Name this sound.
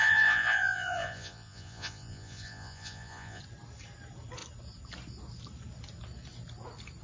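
rooster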